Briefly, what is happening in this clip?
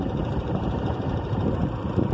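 A slow-moving road vehicle running along asphalt, with wind buffeting the microphone.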